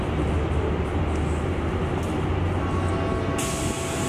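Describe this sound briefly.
A steady low mechanical rumble.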